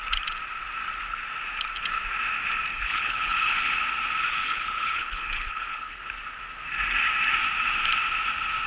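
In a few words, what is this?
skis on snow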